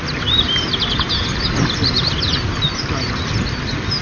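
Small birds singing, a busy run of quick high chirps and whistles, over a steady low rumbling noise.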